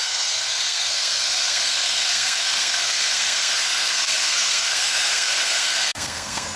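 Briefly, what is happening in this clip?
Shredded potato strips frying in hot oil in a pan.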